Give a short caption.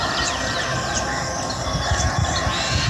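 Many small birds chirping and calling, with occasional low thumps of wind or handling on the microphone.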